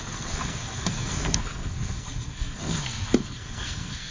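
Wind buffeting the microphone on a kayak, with several sharp knocks and clatters of gear as a landing net is handled on board.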